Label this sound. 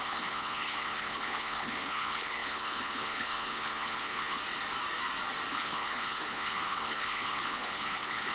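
RC car motor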